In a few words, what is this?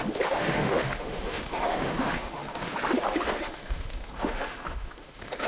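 kayak paddling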